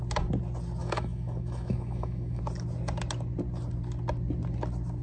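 Light, irregular clicks and ticks of a hand screwdriver turning a small screw into the plastic housing of a handheld Dyson vacuum, over a faint low steady hum.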